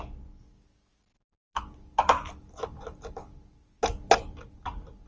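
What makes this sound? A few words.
screwdriver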